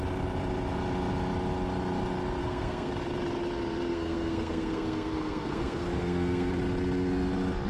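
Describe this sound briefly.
2003 Aprilia MX125 supermoto's single-cylinder two-stroke engine under way, its revs climbing and dropping in steps as it changes gear.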